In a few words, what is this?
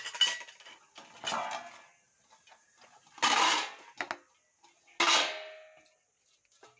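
cookware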